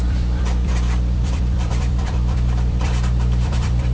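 Felt-tip marker writing on paper, faint scratchy strokes as a letter and arrow are drawn, over a steady low hum.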